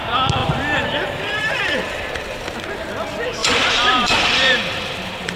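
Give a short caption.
Footballers' voices shouting and calling to each other on the pitch.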